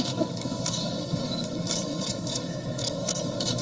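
Camera shutters clicking irregularly, several times a second, over the steady hubbub of a crowded exhibition hall.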